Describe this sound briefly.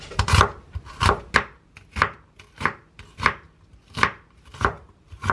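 Chef's knife chopping onion on a wooden cutting board.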